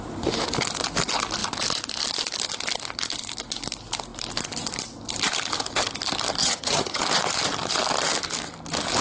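A foil trading card pack being torn open and its wrapper crinkled as the cards are pulled out: a crackly rustle in irregular bursts with a few short pauses.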